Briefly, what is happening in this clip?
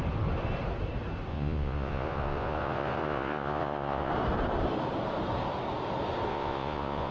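Airbus A340-300's four CFM56 turbofan engines at taxi power: a steady jet rumble with a faint high whine.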